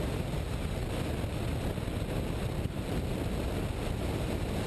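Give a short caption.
Airflow rushing steadily over the microphone of a camera mounted on a hang glider's wing in flight: a loud, even noise, heaviest in the low range.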